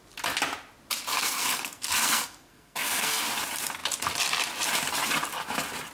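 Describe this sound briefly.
Crunchy baked oat granola clusters rustling and clinking as a hand rummages through them on a metal baking tray.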